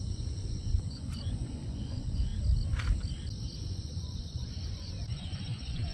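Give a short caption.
Insects calling.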